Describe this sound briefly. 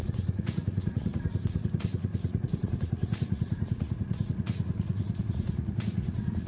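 Yamaha R15 v2's 150 cc single-cylinder engine idling loudly through a replica SC Project full exhaust, with a rapid, even exhaust pulse.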